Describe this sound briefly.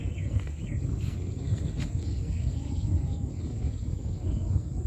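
Outdoor farmland ambience: a steady low rumble on the microphone under a thin, steady high insect buzz.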